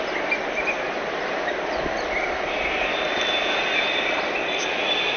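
Steady outdoor background noise with a few faint, short high chirps.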